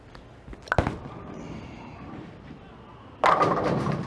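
Storm Code Red bowling ball landing on the wooden lane with a sharp thud about a second in, rolling with a low rumble, then crashing loudly into the pins near the end, a strike.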